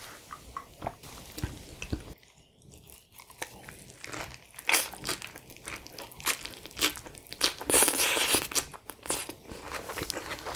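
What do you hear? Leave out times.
Close-miked chewing of a spicy chicken wrap, breaded chicken and lettuce in a flour tortilla, full of small clicks and mouth sounds.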